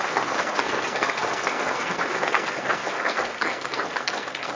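Audience applauding: many hands clapping together in a dense, even patter that eases slightly near the end.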